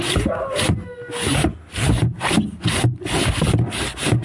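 Rough rubbing and scraping right against the microphone in quick, uneven strokes, several a second: handling noise from something moving over the covered phone. A short squeaky tone sounds about a second in.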